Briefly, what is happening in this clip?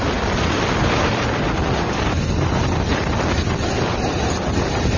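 Steady engine and road noise from a moving vehicle, an even rushing with a low hum underneath.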